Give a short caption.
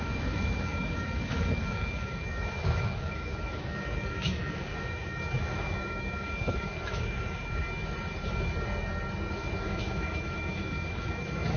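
Freight train autorack cars rolling past at a grade crossing: a steady rumble and clatter of steel wheels on the rails.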